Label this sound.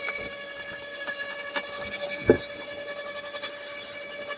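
garden shredder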